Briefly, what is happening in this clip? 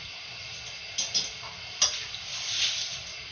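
Daikon radish rounds being moved about in a pot of oden broth: a string of light clicks and knocks against the pot, in clusters.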